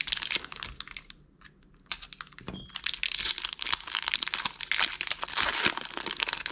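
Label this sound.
foil wrapper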